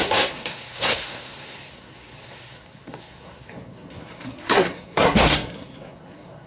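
Glass-paned front door of a house slammed shut: two loud bangs a little past halfway, after a few sharper knocks near the start.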